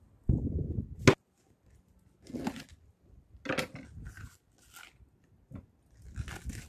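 Raw green cabbage being broken apart by hand, its crisp leaves crunching and snapping as they are pulled off the head, several separate crunches. A louder bump about half a second in ends in a sharp click.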